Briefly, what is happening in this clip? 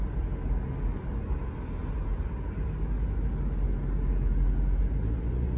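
Steady road and engine noise heard inside a car cruising on a rain-wet highway, mostly a deep rumble with tyre hiss above it.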